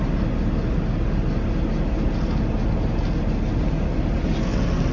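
Truck engine idling, a steady low rumble heard from inside the cab with the driver's window down.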